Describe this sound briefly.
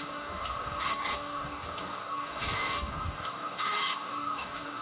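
Okamoto Accugar 124N hydraulic surface grinder running with a steady machine hum.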